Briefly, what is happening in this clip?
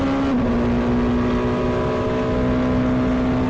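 Formula Two single-seater's turbocharged four-cylinder engine at high, fairly steady revs, heard on board over wind rush.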